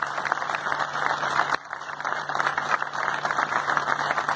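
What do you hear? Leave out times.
A crowd applauding, many hands clapping together in a dense, steady ovation.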